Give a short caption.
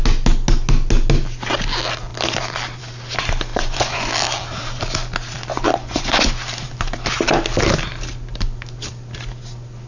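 A tub of firm pink slime being opened and handled by hand: crinkling, tearing and crunching with many sharp clicks and taps as the slime is pulled apart and lifted out of the tub.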